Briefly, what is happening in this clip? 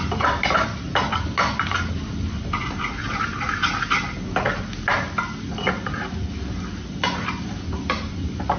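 A plastic spatula scraping and tapping in a nonstick frying pan as rice is stir-fried.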